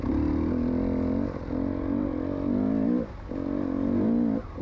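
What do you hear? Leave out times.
Fuel-injected two-stroke enduro motorcycle (TBI) being ridden at steady throttle during its run-in. The engine note dips briefly several times as the throttle is rolled off and picked up again.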